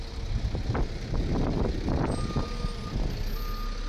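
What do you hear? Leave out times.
Volvo side-loader garbage truck running.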